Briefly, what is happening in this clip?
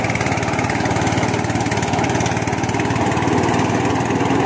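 Small engine of a rice threshing machine running steadily.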